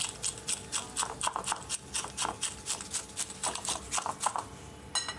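Spiral wire whisk beating eggs and sugar in a ceramic bowl, the wire striking and scraping the bowl about five times a second. The strokes stop near the end, followed by a single ringing clink.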